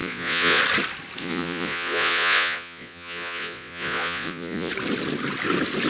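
Small waves lapping and washing onto a pebbly river shore, a soft hiss that swells and fades every second or two, with wind buffeting the microphone underneath.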